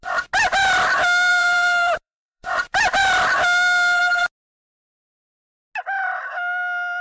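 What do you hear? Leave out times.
Rooster crowing loudly.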